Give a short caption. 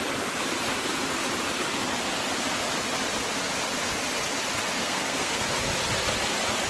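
Small waterfall pouring into a rocky pool: a steady rush of falling water.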